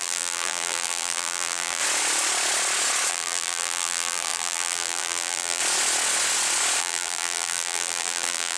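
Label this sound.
airplane engine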